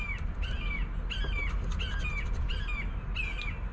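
A bird calling over and over in short, falling squawks, about two a second.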